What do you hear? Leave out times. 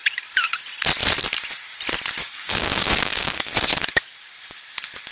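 Clear plastic bag of LEGO bricks crinkling and rustling as it is handled.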